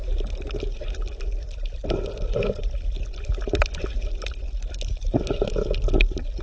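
Water bubbling and gurgling, with many small irregular pops and clicks over a steady low rumble.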